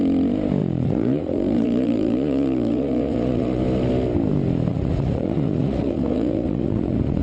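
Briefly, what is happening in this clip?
Honda CRF450R four-stroke single-cylinder motocross engine at race pace, the revs climbing and dropping over and over with the throttle and gear changes.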